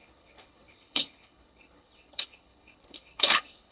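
Automatic record changer of a 1963 Airline console cycling: four sharp mechanical clicks as the tonearm lifts and swings over onto the record, the last and loudest about a second before the end.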